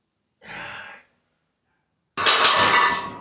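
A weightlifter's breath about half a second in, then a loud, heavy exhale starting sharply near the end of a set of barbell bench presses.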